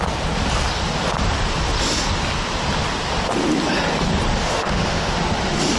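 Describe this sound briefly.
Wind buffeting the microphone, a steady low rumble, with a few faint scattered clicks.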